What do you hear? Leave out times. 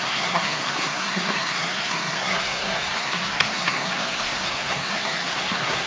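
Steady rush of a shallow flowing stream.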